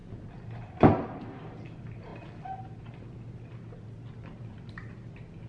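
Eating sounds: a sharp, loud crunch about a second in as a crispy taquito is bitten, then quiet chewing and small clicks.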